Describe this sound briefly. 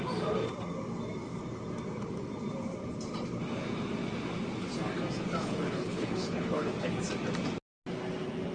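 Steady airport-terminal background noise with faint voices in the background.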